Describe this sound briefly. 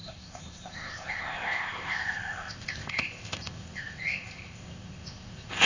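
Birds chirping and a chicken calling, with a few sharp clicks standing out.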